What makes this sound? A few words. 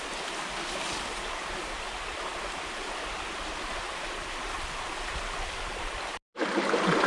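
stream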